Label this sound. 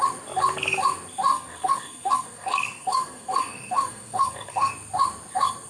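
waterhen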